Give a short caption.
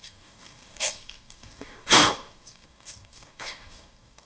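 Gloved hands working adhesive-backed polyurethane foam handlebar tape around a brake lever: scattered small rustles, rubs and clicks.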